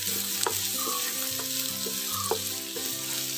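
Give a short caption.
Sliced onions sizzling in hot sunflower oil in a nonstick pan as they are sautéed toward browning. A wooden spatula stirs them, with sharp knocks against the pan now and then.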